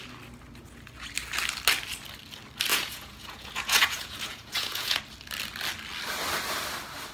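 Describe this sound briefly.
Fresh collard green leaves rustling, crinkling and tearing as they are handled and picked over by hand, in irregular bursts with a few sharp crisp snaps.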